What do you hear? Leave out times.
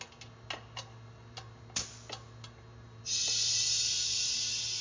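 Metal fittings clinking and clanking as hose couplings and a gas-cylinder valve are handled.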